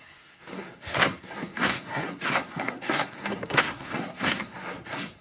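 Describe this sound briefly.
Paramo edge plane cutting along a rebate in a softwood trim board: many short rasping strokes in quick succession.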